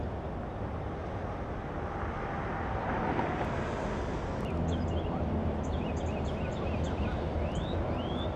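Steady outdoor background noise, a low rumble and hiss, with small birds chirping from about halfway through, including a few quick rising calls near the end.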